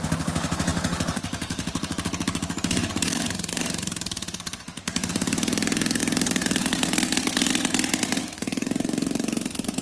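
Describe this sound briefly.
Riding lawnmower's Briggs & Stratton engine running through a straight open exhaust pipe, revving up and backing off several times as the mower is driven around. It idles fine but pops and sputters when the throttle is stomped, which the builder traced to the crankcase vent being tied into the fuel pump so the crankcase could not breathe.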